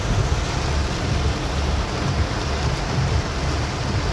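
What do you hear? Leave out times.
Heavy rain drumming on a car's roof and windscreen, heard from inside the cabin as a loud, steady noise with a deep rumble.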